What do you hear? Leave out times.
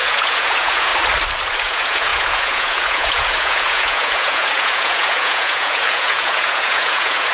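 Small woodland stream cascade pouring over rocks into a pool: a steady rush and splash of falling water.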